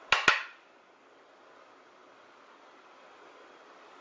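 Two sharp clicks in quick succession shortly after the start, then a low steady hiss of room noise.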